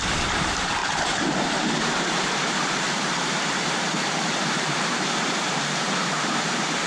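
Steady rush of running water in a rocky canyon pool.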